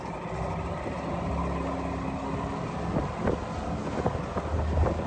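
Outboard motorboat engine running steadily, with wind on the microphone and a few short knocks in the last couple of seconds.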